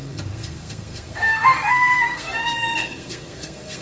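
A rooster crowing once, faint, starting a little over a second in and lasting about two seconds, over a low steady hum.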